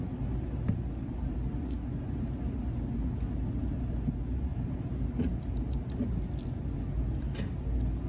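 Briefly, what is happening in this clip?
Scattered clicks and light metallic rattles from hands and a nut driver working the steel band clamps of a rubber coupling on a PVC vent pipe, over a steady low hum.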